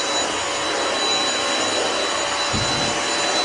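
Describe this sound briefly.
Dyson V6 cordless stick vacuum running steadily while vacuuming a hard floor: a constant rush of air with a thin high motor whine on top.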